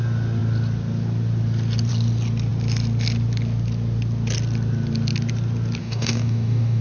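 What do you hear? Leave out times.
Twig prodding damp soil at a mole cricket's burrow.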